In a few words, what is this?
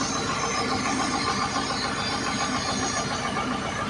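backhoe engine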